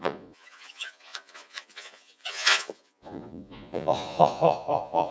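Clicks and knocks of wooden workbench parts being handled at the vise, with a brief scraping noise a little before the middle. In the last two seconds a wavering, pulsing squeal joins in.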